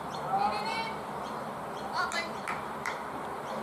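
Short shouted calls from players on a cricket field, then two sharp cracks a little under half a second apart, over a steady outdoor background hiss.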